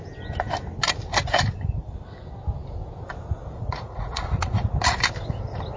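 Folding knife blade cutting through the thin wall of an aluminum soda can, giving about ten sharp crackling clicks in irregular clusters as the metal gives way.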